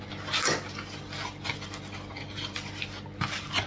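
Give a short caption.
Scissors cutting open packaging: faint snipping and scratching.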